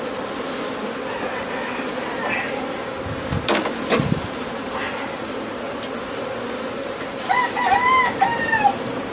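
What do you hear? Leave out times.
Honey bees from an opened feral colony buzzing in a steady hum around the hive cut-out.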